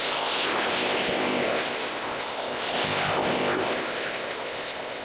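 Small sea waves washing up onto a coarse sand shore and drawing back. The wash swells twice and falls away between.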